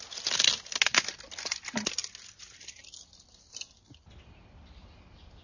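Dry brushwood twigs crackling and snapping as they are bent and broken by hand: a dense run of sharp cracks over the first two seconds or so, then a few scattered ones.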